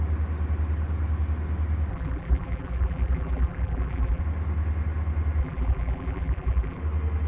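A freight ferry's engine running with a loud, deep, steady throb and an even rapid pulse.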